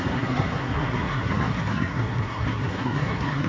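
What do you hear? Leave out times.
Boat's outboard engine idling with a steady low hum, under wind and water noise.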